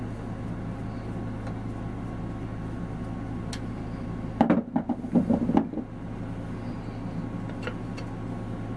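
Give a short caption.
A screwdriver backing screws out of the aluminium crankcase cover of a Craftsman air compressor pump: scattered small clicks and taps over a steady low hum.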